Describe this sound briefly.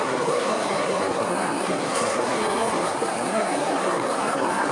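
O gauge model diesel locomotive and coal wagons running along the track, a steady rumble of wheels on rail.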